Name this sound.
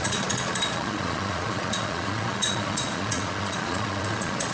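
fork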